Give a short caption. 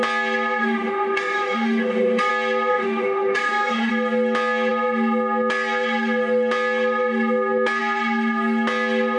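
Large bronze church bell swinging high under an electric motor drive, rung a distesa. Its clapper strikes in a steady, even rhythm and each stroke rings on into the next, with a strong low hum under the higher partials.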